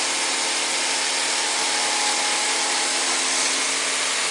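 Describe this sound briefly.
Bosch green-line electric jigsaw starting up and cutting through plywood.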